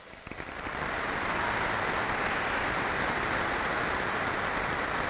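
Large convention-hall crowd applauding and cheering, swelling up about half a second in and then holding steady.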